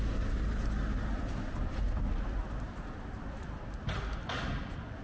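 City street ambience: a steady low rumble of traffic and wind, with two short hissing swishes about four seconds in.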